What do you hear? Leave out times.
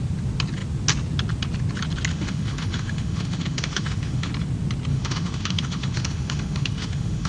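Typing on a computer keyboard: irregular runs of key clicks with short pauses between, over a steady low hum.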